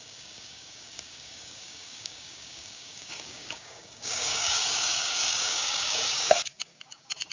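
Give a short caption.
Chopped onion and carrot frying in a stainless steel saucepan.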